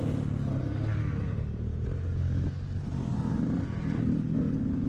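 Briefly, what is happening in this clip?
Dirt bike engine running under load on an off-road course, the revs rising and falling repeatedly.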